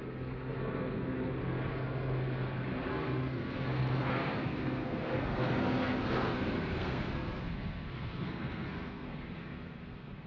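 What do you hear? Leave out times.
Lockheed C-130J Super Hercules' four Rolls-Royce AE 2100D3 turboprops and six-bladed propellers, a steady low propeller drone as the aircraft passes low overhead.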